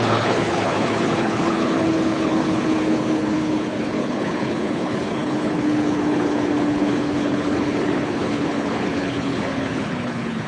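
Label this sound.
tractor engine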